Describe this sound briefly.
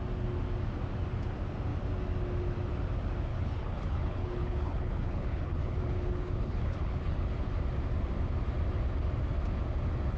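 The car ferry Kuniga's diesel engines running as the ship passes close by: a steady low drone with a hiss over it, growing gradually louder.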